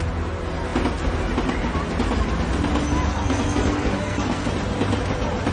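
A tram running on rails, its wheels clattering over a steady low rumble of city traffic, getting a little louder about half a second in.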